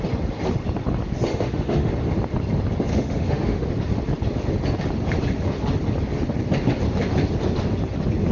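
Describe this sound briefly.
Electric passenger train running on the JR Kagoshima Line, heard through an open carriage window: a steady rumble of wheels on rail and rushing air, with the clicks of rail joints.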